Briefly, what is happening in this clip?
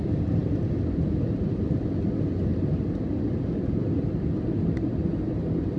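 Steady cabin noise of a jet airliner descending on approach to land: the low rumble of the wing-mounted turbofan engine and the airflow, heard from a window seat inside the cabin.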